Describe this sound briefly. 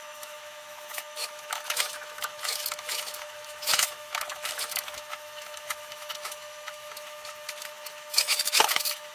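Hands handling thin wooden inlay strips and clamps on a workbench: scattered clicks, taps and rustles.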